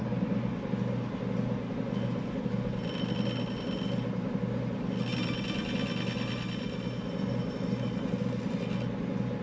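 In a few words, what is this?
metal lathe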